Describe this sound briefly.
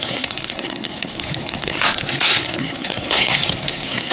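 Crackling fire.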